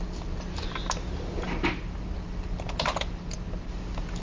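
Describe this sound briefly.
Computer keyboard keys being pressed in short scattered clicks, a few at a time, over a faint low steady hum.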